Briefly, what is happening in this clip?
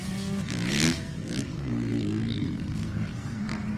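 Motocross dirt bike engines revving up and falling off as riders go around the track, the pitch rising and dropping again and again.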